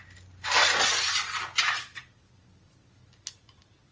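Small brass tap parts scraping and clinking against a steel bench top for about a second and a half, followed by a few light metallic clicks as a part is fitted onto the brass tap body.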